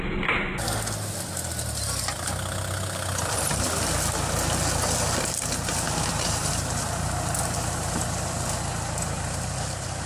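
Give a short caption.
Kubota L5018 tractor's diesel engine running steadily under load as its disc plough pushes through coffee trees and brush, with a few sharp cracks of snapping branches and the rustle of crushed foliage.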